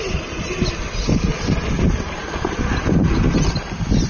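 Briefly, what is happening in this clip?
Axial Capra RC rock crawler driving over rock, its small electric drive and tyres working against the stone.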